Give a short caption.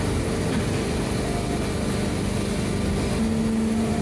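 Plastic injection moulding machine running, a steady hum from its motor and hydraulic pump with a few short clicks and knocks from handling at the machine.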